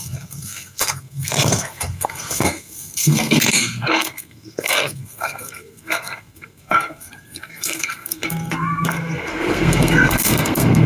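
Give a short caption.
Light metallic clicks and clinks of tools, brass fittings and gauge hoses being handled at a refrigerator compressor.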